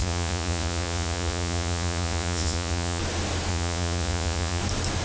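Computer mouse button clicking three times, each a quick pair of sharp clicks, about two and a half seconds apart, over a low steady hum.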